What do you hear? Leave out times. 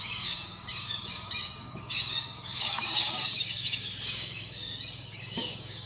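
A big feeding flock of dusky-headed parakeets calling all at once: a dense, unbroken chatter of overlapping harsh squawks and chirps that swells and eases.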